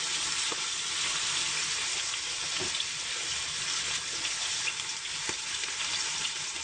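Monkfish chunks and garlic cloves sizzling in hot olive oil in a stainless steel pan, a steady hiss with a few small crackles, as the fish browns on its first side.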